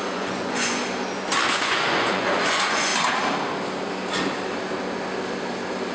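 Glazed tile roll forming machine running with a steady hum, with irregular metallic clanks and rattles as the steel roofing sheet is formed; the clatter is loudest about one and a half seconds in, with more strikes a second later and again near the end.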